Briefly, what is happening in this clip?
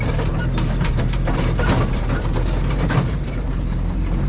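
Off-road vehicle engine running under a dense clatter of irregular clicks and rattles.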